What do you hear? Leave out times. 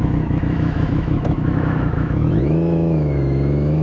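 Triumph Daytona 675's three-cylinder engine pulling away: a low running rumble.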